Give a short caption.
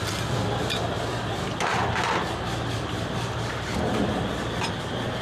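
Knife scraping and slicing along a whole tuna's skin and bones.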